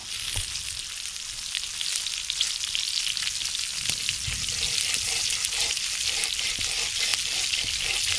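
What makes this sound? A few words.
frying bacon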